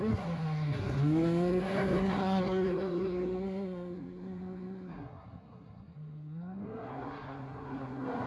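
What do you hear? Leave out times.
Off-road race cars going by one after another on a dirt track. Their engines rev up and down as they pass, the pitch rising and falling with throttle and gear changes.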